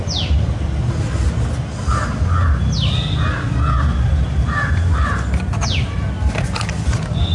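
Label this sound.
plastic packaging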